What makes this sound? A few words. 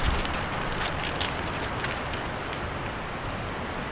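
hiss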